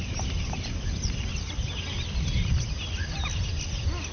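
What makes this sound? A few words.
bird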